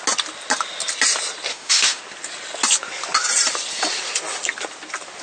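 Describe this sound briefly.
Metal utensils clinking and scraping against metal dishes: many scattered sharp clicks, irregular, over a faint steady hiss.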